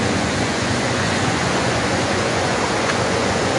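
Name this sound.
waterfall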